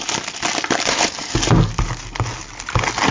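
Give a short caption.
Plastic wrap and foil card-pack wrappers being crinkled and torn, with light knocks and clicks from handling a cardboard trading-card box.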